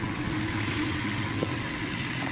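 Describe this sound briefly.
Rans S-10 light aircraft's propeller engine running as it taxis on grass.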